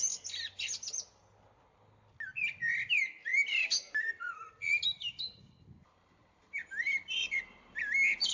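A songbird singing in three long runs of fast, high chirps and trills, with short pauses between them.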